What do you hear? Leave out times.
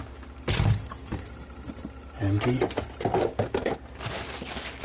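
Foil-wrapped trading-card packs crinkling as they are pulled from a cardboard box and stacked, with rustling cardboard and sharp knocks of the packs and box on a countertop.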